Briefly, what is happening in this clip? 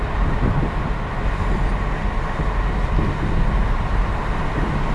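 Car driving, heard from inside the cabin: a steady low rumble of engine and tyre noise, with a few thumps.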